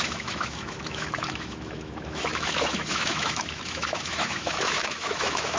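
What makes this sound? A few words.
water splashing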